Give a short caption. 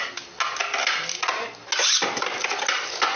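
Two Beyblade Burst spinning tops whirring and clattering in a plastic stadium: a dense, irregular rattle of sharp clicks and knocks as they scrape the stadium floor and hit each other.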